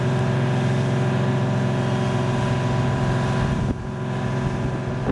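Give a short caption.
A fire truck's Detroit Diesel 6V92 two-stroke V6 diesel runs with a steady hum, powering the hydraulics while the aerial ladder is raised and extended. The hum dips briefly a few times, and wind buffets the microphone.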